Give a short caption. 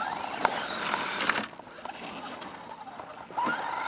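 Kyosho Le Mans 240ST brushed electric motor and drivetrain of an Associated SC10 radio-controlled short course truck whining in surges as the throttle is worked, the pitch rising and falling with speed.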